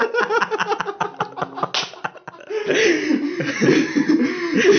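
People laughing in quick, breathy bursts, breaking off about one and a half seconds in and starting up again a second later.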